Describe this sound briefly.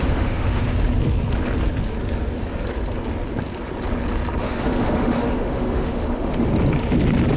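Wind rushing over a bike-mounted camera microphone and mountain bike tyres rolling over a dirt and gravel trail, a steady rough rumble.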